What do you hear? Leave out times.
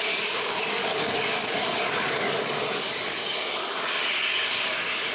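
Rolls-Royce Allison C20 shaft turbine of a motorcycle running with a steady high whine.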